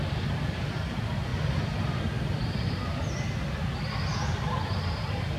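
Steady low outdoor background rumble, with a few faint, short high-pitched chirps in the second half.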